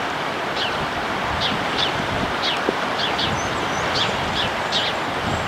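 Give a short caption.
Birds calling outdoors: about a dozen short, high chirps that fall in pitch, coming irregularly over a steady hiss of wind and water.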